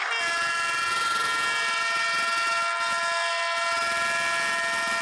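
Train horn held in one long, steady blast at a single pitch.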